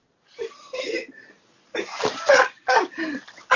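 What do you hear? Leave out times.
A person's voice making several short breathy bursts, with no clear words.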